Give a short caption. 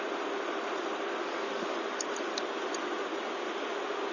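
Steady background hiss with a faint low hum, as from the recording microphone and the room between sentences.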